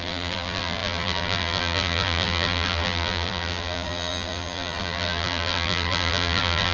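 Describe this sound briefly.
Diesel locomotive running as it slowly moves a cut of tank cars along the track: a steady rumble that swells and fades several times.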